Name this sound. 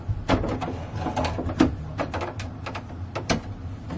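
sewing machine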